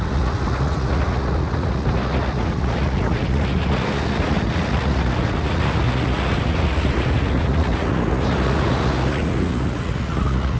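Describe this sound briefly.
Rental go-kart engine running flat out at racing speed, heard from onboard, with heavy wind buffeting on the camera microphone.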